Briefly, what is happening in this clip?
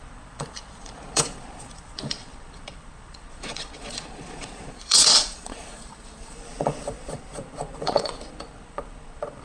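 A utility knife blade scraping and picking a brittle sticker off a painted metal carburettor dashpot: scattered small scrapes and clicks over a low steady hum.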